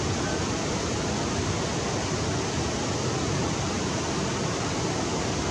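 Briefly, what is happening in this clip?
Whitewater rapids of a fast mountain stream rushing over boulders: a loud, steady wash of water noise that does not change.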